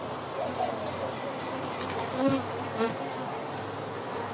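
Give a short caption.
Honeybees buzzing as they fly about the hive entrance, their wavering hum faint and steady.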